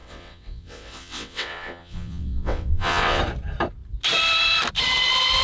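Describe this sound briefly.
Cordless drill-driver driving screws into a formwork board: a quick series of short whirring bursts, each rising and falling in pitch and stopping abruptly, after a few faint handling clicks.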